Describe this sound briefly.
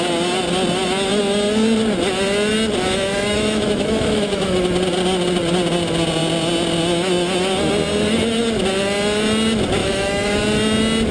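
125 cc shifter kart's two-stroke engine at racing speed, heard from onboard: its pitch climbs under acceleration and drops again and again as it brakes and shifts down for corners.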